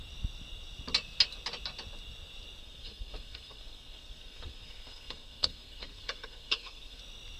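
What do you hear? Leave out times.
Steady high-pitched chorus of night insects such as crickets.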